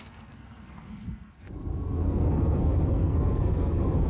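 Car cabin road noise at highway speed, a steady low rumble of engine and tyres. It comes in about two seconds in, after a short stretch of quiet outdoor ambience.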